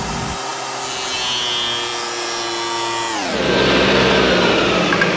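Table saw with a dado blade running without cutting, then switched off about three seconds in: its motor whine drops sharply in pitch and keeps sliding lower as the blade winds down.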